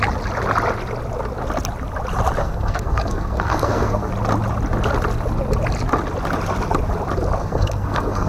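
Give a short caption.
Kayak being paddled: scattered small splashes of the paddle blades in the water over a steady low wind rumble on the microphone.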